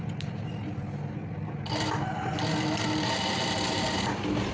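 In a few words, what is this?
sewing machine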